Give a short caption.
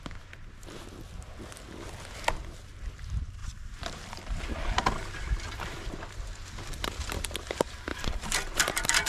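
Footsteps in sand and dry coastal scrub, with brush rustling: irregular crackles and crunches over a low, steady rumble.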